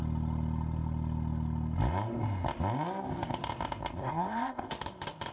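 Toyota Supra's turbocharged B58 inline-six, running E85 through a titanium exhaust, idles steadily, then takes about five quick throttle blips from a little after one and a half seconds in. Each rev rises and falls away. Near the end, sharp crackles and pops come from the exhaust as the revs drop.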